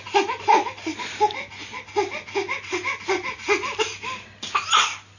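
Baby laughing in a long run of short, even "ha" sounds, about three a second, followed by a couple of breathy bursts near the end.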